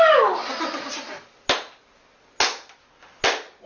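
A voice sliding down in pitch at the start, then three single sharp hand claps a little under a second apart.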